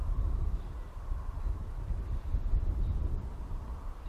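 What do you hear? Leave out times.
Wind buffeting the microphone.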